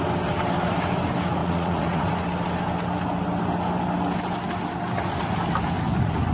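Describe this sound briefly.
Tracked stump grinder running steadily under load as its spinning toothed cutter wheel grinds a tree stump into soil and wood chips, with a grinding hiss over the engine. The engine note dips briefly a few times and recovers.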